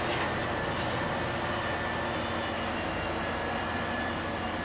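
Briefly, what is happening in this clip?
Farm tractor's diesel engine working a front-mounted silage fork on a silage pit, its note rising and falling with the load, with occasional clanks.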